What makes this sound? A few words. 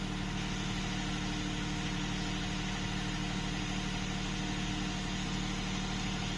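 machine hum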